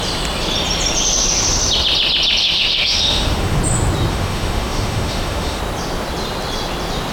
Vipava, Slovenia - Mali vipavski ledenik
Birds and wind in forestLom Uši Pro, MixPre II.
Slovenija